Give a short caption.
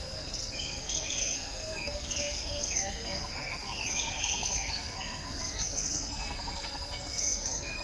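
Steady high-pitched insect chorus with a regular pulsing chirp.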